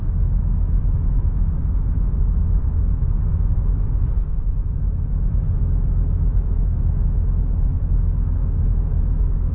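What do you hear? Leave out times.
Steady engine and road rumble inside the cabin of a Mahindra Bolero B6 cruising at speed, heard from the driver's seat. The Bolero's three-cylinder diesel runs evenly under the tyre noise.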